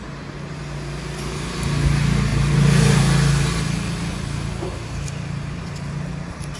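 A road vehicle's engine going past: a low hum that grows louder to a peak about one and a half to three and a half seconds in, then fades away.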